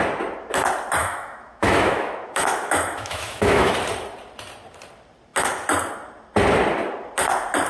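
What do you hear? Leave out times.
Table tennis ball knocking on the table and off a rubber-faced paddle during a forehand flick drill.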